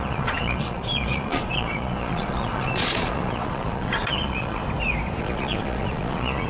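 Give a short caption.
Small birds chirping continually over a steady outdoor ambience.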